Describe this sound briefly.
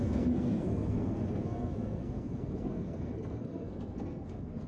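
Loaded freight wagons of a slow freight train rolling past close by, their wheels rumbling and clicking over the rail joints.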